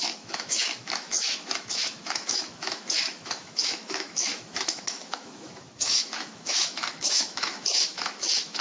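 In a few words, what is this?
spray bottle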